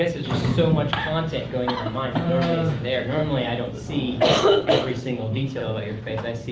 Appalachian State University, Boone, NC, USA - audio documentary class people gathering chatting
This is students chatting in the ASU CI4860 Audio Documentary class before class begins.
24 September 2015, 15:15